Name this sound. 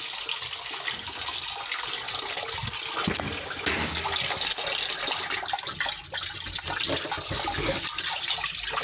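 running water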